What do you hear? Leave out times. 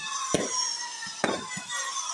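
Fireworks display going off: many irregular bangs and pops in quick succession, mixed with whistles that fall in pitch.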